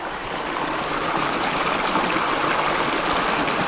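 White water rushing and churning in a river: a steady rushing noise that builds a little in the first second and then holds.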